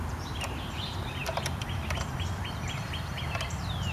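A small bird chirping outdoors, a quick run of short repeated notes about four a second, then a falling whistle near the end, over a steady low rumble of open-air noise. A few light metallic clicks come from the tool on the carriage nuts as they are tightened.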